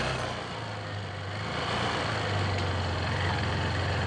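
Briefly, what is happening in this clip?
Motorcycle engine running steadily at low revs, close to idle.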